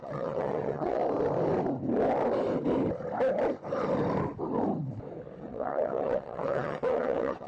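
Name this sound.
dog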